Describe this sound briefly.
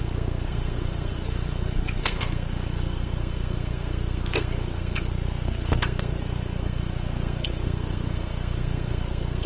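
Eating sounds: scattered sharp clicks and crackles and soft wet chewing as spinach and tofu salad is eaten from a clear plastic container, over a steady low hum.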